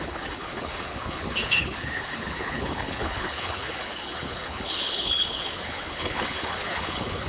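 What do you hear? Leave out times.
Road and wind noise from riding on the back of a two-wheeler through city traffic, with the engine under it and wind buffeting the microphone.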